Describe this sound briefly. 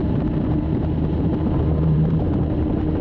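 Outboard motor pushing a flats skiff at running speed, a loud steady drone.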